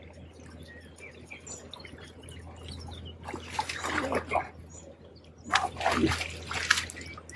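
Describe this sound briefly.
A hooked barbel splashing and thrashing at the surface of a fast river during the fight.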